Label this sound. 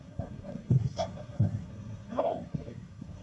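football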